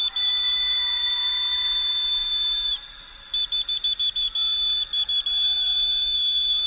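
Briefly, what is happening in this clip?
Two long, loud blasts on a trilling pea whistle inside a road tunnel.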